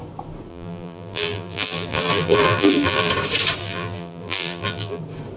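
Scattered sharp knocks and clicks from cutting cauliflower on a wooden cutting board and handling a metal baking tray. The knocks start after a short quiet, and the loudest comes just over one and a half seconds in.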